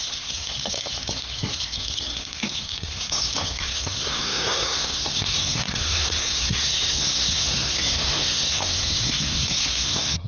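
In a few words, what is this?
frying fish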